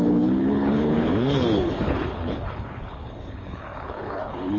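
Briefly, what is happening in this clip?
Dirt bike engine running and revving, its pitch wavering with the throttle.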